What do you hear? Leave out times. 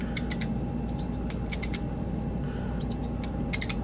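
Stainless steel magnet-and-spring fidget toy being worked in the hand: small metal clicks and taps come a few at a time as its parts slide and snap, over a faint steady hum.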